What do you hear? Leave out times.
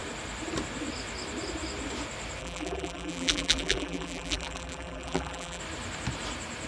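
Typing on a computer keyboard.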